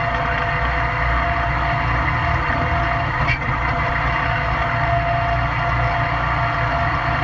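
Toro zero-turn mower's engine and cutting deck running steadily while mowing, a constant drone with a steady whine over it. A brief scrape near the end as spruce branches brush past.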